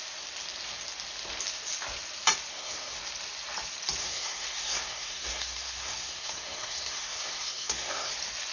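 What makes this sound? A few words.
frying food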